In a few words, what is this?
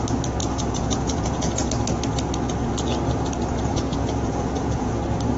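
tapping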